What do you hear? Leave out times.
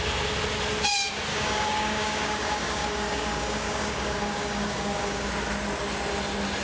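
2TE10UK diesel locomotive's 10D100 two-stroke diesel engines running hard as it approaches and passes. Just after it passes.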